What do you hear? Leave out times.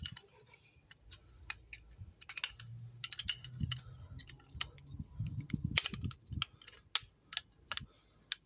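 Metal clicks and clinks of two old adjustable wrenches against a stuck quick-connect fitting and ball valve as the fitting is worked loose, coming in scattered bursts.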